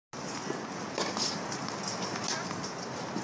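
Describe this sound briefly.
Tennis ball struck by racquets and bouncing on a hard court during a rally.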